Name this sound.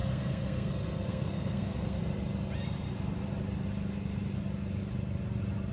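engine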